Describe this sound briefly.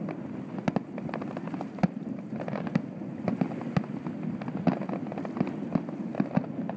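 Aerial firework shells bursting.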